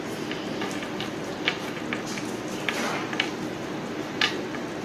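Light, scattered clicks and rustles of artificial flower stems and plastic berry picks being handled, half a dozen small ticks spread through the middle, over a faint steady low hum.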